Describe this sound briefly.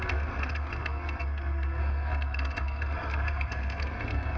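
Ultralight aircraft's engine running under heavy wind rumble on the open-cockpit microphone during the landing approach and touchdown, steady and unbroken.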